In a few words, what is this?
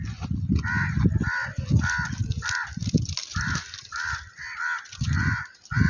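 crow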